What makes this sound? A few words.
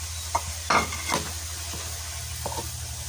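spatula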